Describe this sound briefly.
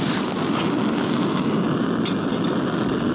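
A few sharp clicks as a backpacking gas canister stove is lit.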